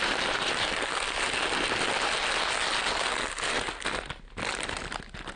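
Plastic instant-noodle snack packet crinkling and crackling as the dry noodles inside are crushed by hand. The noise is dense and steady, then eases into scattered crackles about four seconds in.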